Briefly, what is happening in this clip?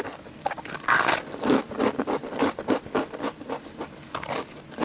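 Bites and chewing of whole-wheat toast bread with spreads, close to the microphone: irregular crunches and mouth sounds.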